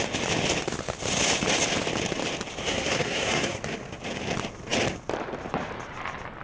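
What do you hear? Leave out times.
Nico 1001 Silbertaler ground fountain firework burning: a steady hiss of spraying sparks, thick with crackling.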